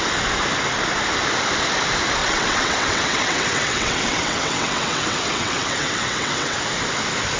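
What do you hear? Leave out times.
Mountain stream rushing and splashing over rocks in small cascades: a steady hiss of white water.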